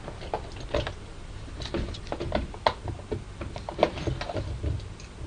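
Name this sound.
tapping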